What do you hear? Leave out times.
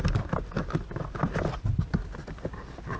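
Pleated cabin (pollen) filter being squashed and pushed into its plastic housing behind the glovebox: irregular scraping, rustling and short knocks of filter and hands against the plastic.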